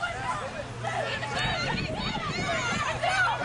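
Several voices shouting and calling over one another at once, with a low steady hum underneath from about half a second in until near the end.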